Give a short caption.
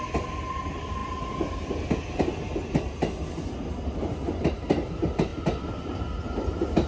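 A train running past over jointed rail, its wheels clacking over the rail joints in quick pairs and groups of knocks over a steady rumble.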